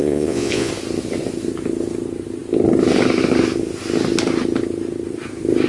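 Kitten purring steadily, the purr swelling and easing in breath-long stretches.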